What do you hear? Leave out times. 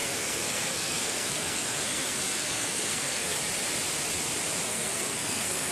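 Muddy floodwater of a swollen river rushing and churning past in a steady noise.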